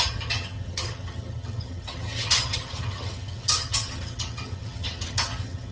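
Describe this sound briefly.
Irregular clicks, clanks and light rattles of an Origami folding metal wire shelf being handled, unfolded and its shelves snapped into place.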